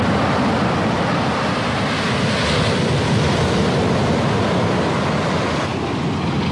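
Strong waves breaking on the shore, a steady loud wash of surf, with wind rumbling on the microphone.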